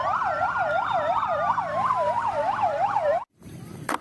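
Fire engine sirens: a fast yelp warbling up and down about three to four times a second over a slower wail that rises and then falls. They cut off suddenly about three and a half seconds in, followed by a few light clicks.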